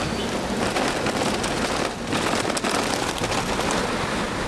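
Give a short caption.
A 4x4 driving on a desert gravel track: steady engine and tyre noise with wind, heard close from on board, with a few jolts and knocks.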